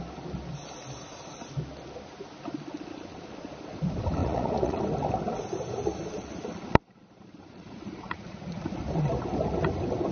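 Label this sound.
underwater bubbles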